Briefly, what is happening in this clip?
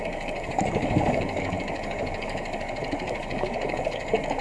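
Steady crackling underwater noise picked up by a camera in a waterproof housing.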